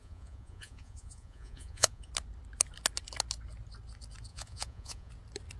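A quick, irregular string of faint sharp clicks and crackles over a low steady rumble. The loudest clicks come about two seconds in and around three seconds in.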